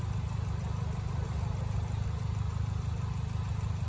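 Peugeot 206 engine idling steadily at running temperature, with its electric radiator fan not yet switched on.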